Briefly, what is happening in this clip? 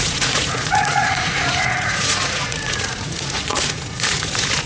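Hands squeezing and crumbling wet charcoal-ash and sand-cement chunks: gritty crackling and crunching.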